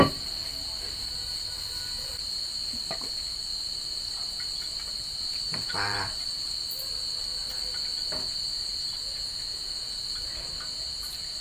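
Crickets chirping in a steady, continuous high-pitched trill, with one sharp knock just after the start.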